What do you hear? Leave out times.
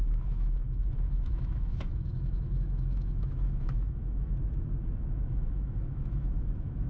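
Car cabin noise while driving steadily: a constant low rumble of engine and tyres on the road.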